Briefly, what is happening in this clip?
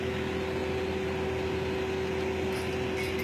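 Single-drum road roller's diesel engine running under load with a steady whine as the machine drives up the loading ramps.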